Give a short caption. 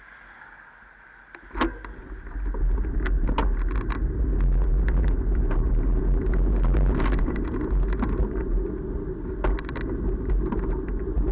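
Riding noise heard through a camera mounted on a bicycle.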